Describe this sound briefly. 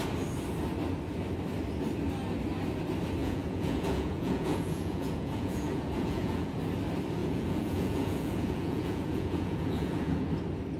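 New York City subway B train running at speed across a steel truss bridge, heard from inside the car. Wheels run steadily on the rails, with a few sharp clicks from the track.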